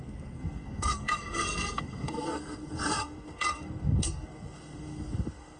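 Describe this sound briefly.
Metal slotted skimmer scraping and clinking against the inside and rim of an aluminium Afghan kazan pot as stew is scooped out.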